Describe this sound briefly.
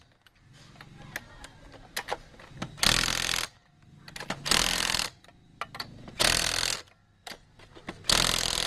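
Cordless impact wrench hammering on wheel lug nuts in about ten short bursts with brief pauses between, nut after nut, tightening the wheel back on after the brake job.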